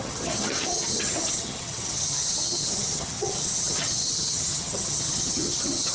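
A steady high-pitched drone of insects, with a few faint knocks and rustles from the wire cage and straw being handled.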